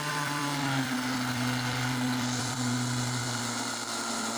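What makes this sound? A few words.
blender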